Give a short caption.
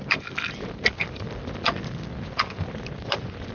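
A short-handled digging tool chopping into stony, dry soil.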